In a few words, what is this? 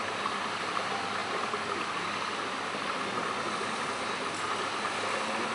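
running water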